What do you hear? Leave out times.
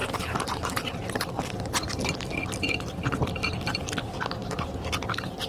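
A corgi chewing and crunching raw food off a plate, with many irregular crisp bites.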